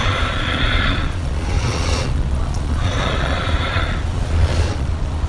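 A woman breathing deeply in and out, about four soft breath sounds in steady alternation, faint.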